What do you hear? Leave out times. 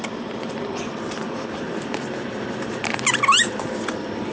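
High-pitched squeaks.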